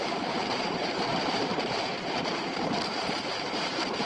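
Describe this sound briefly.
Wind buffeting the camera microphone and water rushing and spraying past the hull of a Hobie Tiger catamaran sailing fast in strong wind, a steady, fluttering rush.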